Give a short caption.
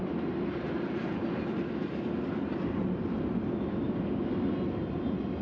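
Double-stack intermodal freight cars rolling past, steel wheels on rail making a loud, steady rolling noise with a sustained hum underneath.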